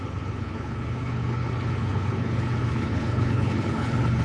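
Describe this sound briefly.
Approaching diesel train, its low engine rumble growing steadily louder as it nears.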